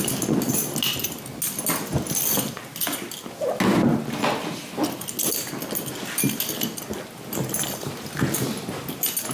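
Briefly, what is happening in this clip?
A Rhodesian Ridgeback and a Jack Russell puppy play-wrestling: irregular scuffling and clicking with short dog noises.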